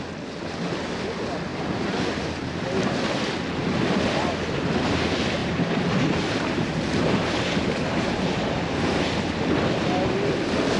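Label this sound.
wind and waves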